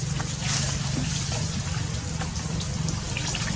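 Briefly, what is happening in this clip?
Muddy river water trickling and lightly splashing as a macaque monkey climbs down into it and swims, with many small scattered splashes. A steady low hum runs underneath.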